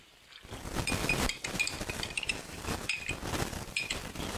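A spoon scraping and clinking against the inside of a drinking glass as the last of the yeast mixture is tapped out over a plate of flour. It is a busy run of scraping and short ringing clinks, then one sharp clink at the very end.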